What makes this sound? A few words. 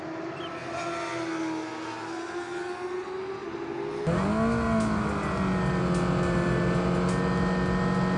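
motorcycle engine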